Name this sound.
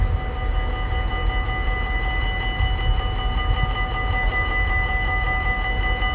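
crossing bell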